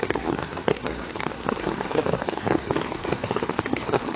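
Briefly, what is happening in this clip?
Heavy monsoon rain falling steadily, a dense patter of drops.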